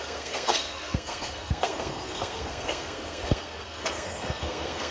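Passenger coach rolling slowly over the track on departure, its wheels knocking irregularly over rail joints under a steady rumble.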